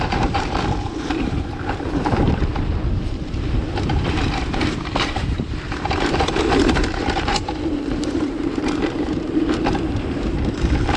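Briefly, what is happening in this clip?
Mountain bike rolling down a dirt flow trail: a continuous rush of tyres on the ground and wind on the microphone, broken by many small rattles and knocks from the bike.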